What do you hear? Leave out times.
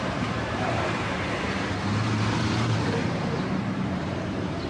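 Motor vehicle engine running close by amid street traffic.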